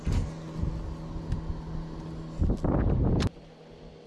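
Electric trolling motor on a bass boat humming steadily at one pitch, cutting off abruptly about three seconds in. A brief, louder rumble comes just before it stops.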